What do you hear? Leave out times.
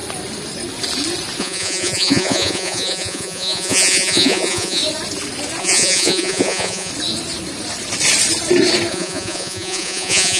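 A cast net being handled and gathered in the hands.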